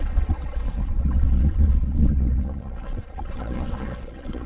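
Wind buffeting the microphone with a low rumble, strongest in the middle, over the splash of a kayak paddle working through lake water.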